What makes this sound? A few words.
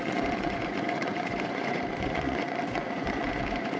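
food processor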